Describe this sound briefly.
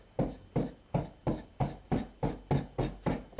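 Finger jabs striking a black hanging heavy bag.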